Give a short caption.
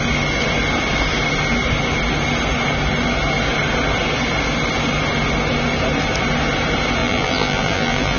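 Oil pyrolysis plant machinery running steadily: an even rushing hum with a constant high whine over it.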